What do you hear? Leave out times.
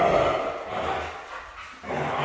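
Siberian husky vocalizing in rough play with a puppy.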